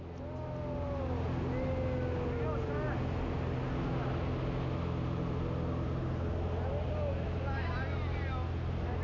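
Light aircraft's piston engine and propeller running loud and steady, heard inside the cabin; it swells over the first second, then holds an even drone. Voices call out over it a few times.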